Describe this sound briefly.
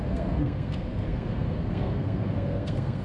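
Steady low rumble of indoor background noise with faint, distant voices, and a few light clicks and paper rustles from a sandwich wrapper being handled.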